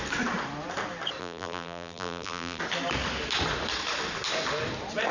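A table tennis rally: the ball is struck back and forth by rackets and bounces on the table in a quick run of sharp clicks. People can be heard talking in the background throughout.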